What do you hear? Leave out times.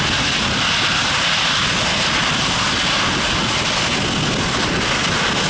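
Boeing 777-300's jet engines at low taxi thrust: a steady loud rush with a faint high whine. Gusty wind buffets the microphone.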